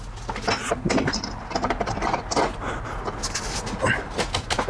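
Scattered light clinks and knocks as an exhaust pipe is lifted and fitted up under a car, with metal parts tapping against each other at irregular moments.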